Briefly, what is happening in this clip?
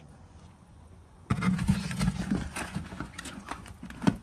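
A metal baking tray scraping and clattering as it is slid onto the floor of a wood-fired brick oven, ending in a sharp knock.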